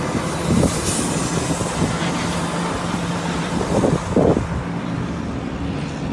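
Steady rumbling noise with a low machine hum, broken by a few thumps about one, four and four and a half seconds in.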